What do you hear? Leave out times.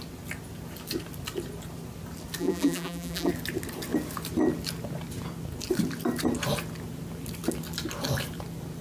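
A Boston terrier biting and chewing a boiled pork rib on the bone.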